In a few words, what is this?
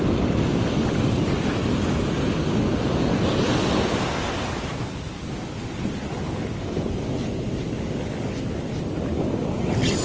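ocean surf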